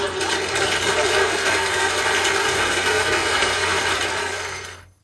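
Studio audience applauding, fading out shortly before the end.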